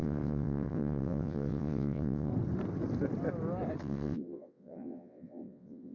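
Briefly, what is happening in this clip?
Wind rushing steadily over the microphone in an open boat.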